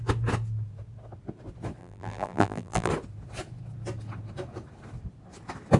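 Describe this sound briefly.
A cardboard kitchen-scale box and its plastic packaging being opened and handled by hand: irregular scrapes, taps and crinkling rustles.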